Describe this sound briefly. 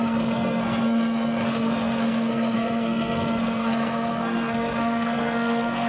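New Holland FX 450 self-propelled forage harvester chopping maize, running under load with a loud, steady hum over a broad rushing noise.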